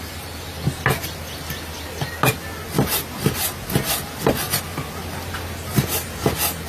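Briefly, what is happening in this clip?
Cleaver slicing raw meat on a wooden cutting board: irregular knocks of the blade on the wood.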